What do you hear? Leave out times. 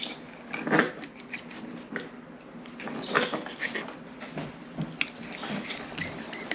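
Fillet knife cutting into a whitefish on a plastic cutting board: irregular short crunches and scrapes as the blade works through flesh and bone.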